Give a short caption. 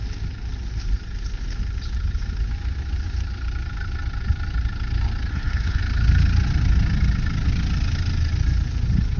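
Land Rover Defender engines running as the 4x4s crawl through deep snow.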